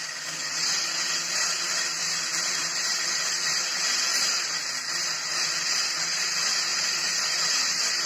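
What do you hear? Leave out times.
BMX bicycle's rear tyre spinning on a roller trainer as it is pedalled: a steady whirring.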